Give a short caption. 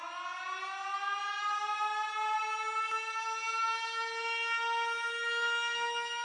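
A loud siren wailing.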